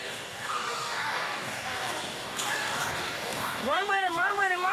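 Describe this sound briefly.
Basketball shoes squeaking on a gym court floor.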